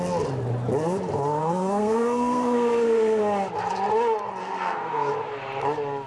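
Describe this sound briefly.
Rally car engines at full throttle on gravel stages, revs climbing and dropping through gear changes as the cars pass one after another.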